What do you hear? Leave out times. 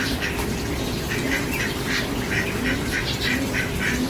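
Birds calling.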